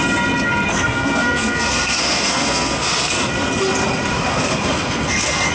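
Loaded container flat wagons of a freight train rolling slowly past close by, steel wheels rumbling and clicking over the rail joints, with thin steady high-pitched tones over the rumble.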